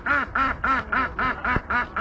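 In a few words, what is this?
duck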